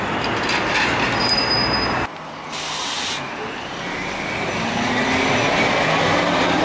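Trolleybus running with a steady noisy rumble that cuts off abruptly about two seconds in. Then the electric traction motor's whine rises in steps as it accelerates.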